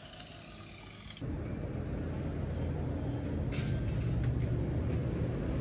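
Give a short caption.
Corded handheld circular saw running and cutting through a sheet of plywood with a steady high motor whine.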